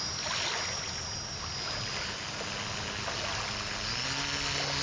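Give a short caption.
Electric motor and propeller of a home-built radio-controlled boat running on the water, its whine stepping up and down in pitch several times as the throttle changes. Short splashes of water come in between.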